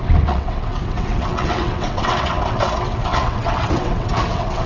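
Knife slicing the skin off a pineapple held in a plastic bag, over steady background noise, with a low thump about a third of a second in.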